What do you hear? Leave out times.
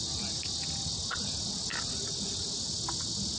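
Steady high-pitched insect chorus, with a few light clicks and taps over it.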